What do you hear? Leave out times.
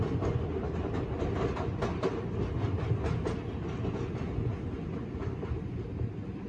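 R142 subway car running at speed, heard from inside the car: a steady low rumble of wheels and running gear.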